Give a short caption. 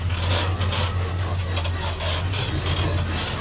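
Heavy off-road wrecker truck crawling over sandstone rock: a steady low engine drone under gritty scraping and crunching from its big tyres grinding on the rock.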